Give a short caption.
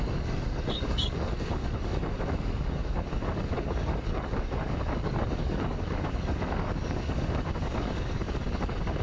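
Motorcycle riding along a road, with steady wind noise rushing over the microphone and the bike's running noise underneath.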